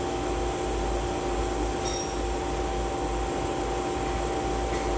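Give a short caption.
Large DC motor running steadily, a constant hum carrying two steady tones, with a couple of light clicks.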